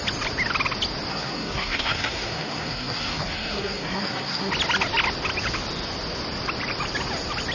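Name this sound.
bulbul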